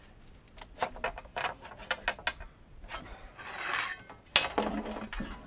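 Hand pipe bender working a metal pipe: a run of small clicks and creaks as the bend is finished, a scraping rub about four seconds in, then a sharp metallic clack, the loudest sound, a little after.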